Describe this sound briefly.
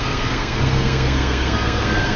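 A steady low hum with no sudden sounds.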